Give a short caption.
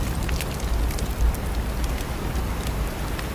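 Campfire crackling: scattered sharp pops and snaps over a low, steady rumble.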